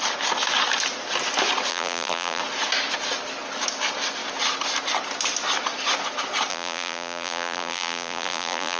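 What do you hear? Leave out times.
A cloth wiping and rubbing over a hard plastic toy truck, with irregular light clicks and knocks as the toy is handled and shifted about.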